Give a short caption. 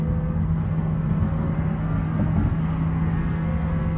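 Road and wind noise inside a car's cabin at highway speed.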